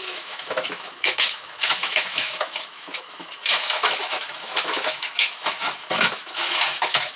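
Cardboard packaging and plastic wrap being handled: irregular crinkling rustles and soft knocks as a boxed table saw is pulled out of its box.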